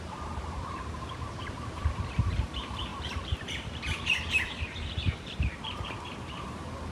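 Birds chirping in the trees: a run of short, quick high notes, busiest about halfway through, over faint outdoor background.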